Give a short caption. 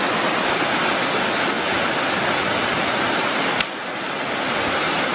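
Waterfall pouring into a rocky pool.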